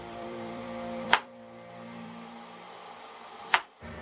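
Two sharp knocks about two and a half seconds apart: a handheld serrated slicer's blade striking the cutting board as it is pushed through a cooked beet. A steady mechanical hum runs underneath.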